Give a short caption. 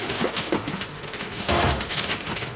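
Chihuahuas whining softly in wire crates, with scattered clicks and rustles throughout from paws, the crate wire and a plastic tarp underfoot.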